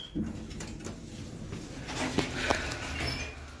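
Dover elevator (Sterling modernization): a short high beep as the basement button is pressed, then the sliding car doors and car machinery, with a few sharp clicks over a steady low hum.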